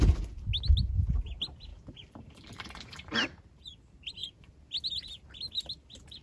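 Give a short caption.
Six-day-old Welsh Harlequin ducklings peeping: many short, high chirps repeated in quick, irregular runs, with scattered small clicks.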